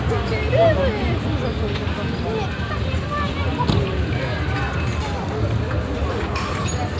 Leba, Wojska Polskiego street - shove-halfpenny parlor
binaural rec / walking towards a game parlor on one of the busiest promenades in Leba. a short visit in the shove-halfpenny section of the parlor.
Leba, Poland